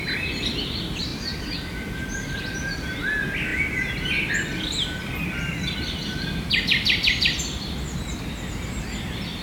Unnamed Road, Berlin, Germany - Dawn chorus with fox barks, a nightingale, blackbirds and other species
Dawn chorus day.